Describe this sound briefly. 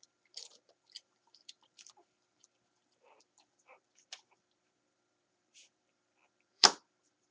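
Scattered short wet smacks and clicks of newborn Catahoula leopard dog puppies suckling at their mother.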